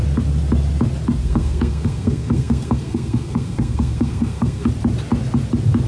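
Foam makeup sponge loaded with Distress Ink, dabbed rapidly and evenly onto a paper planner page. Soft, steady taps at about four a second.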